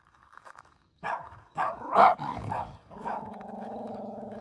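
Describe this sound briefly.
Male Shiba Inu dogs in a territorial standoff.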